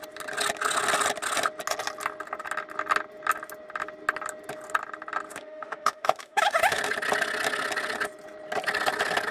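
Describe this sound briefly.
Bare hand-held hacksaw blade sawing through the lead terminal posts of a car battery.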